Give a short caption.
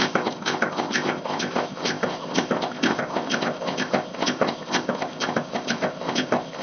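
Two Stuart model steam engines, a beam engine and a Stuart No. 8, running together on steam from a Stuart 504 boiler. A fast, uneven ticking clatter of exhaust beats and moving parts over a steady hiss of steam.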